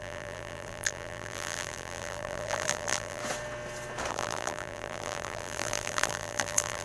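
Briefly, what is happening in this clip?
Steady low electrical hum with a few sharp clicks.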